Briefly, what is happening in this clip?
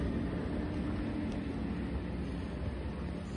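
A steady low rumble like a running engine or traffic.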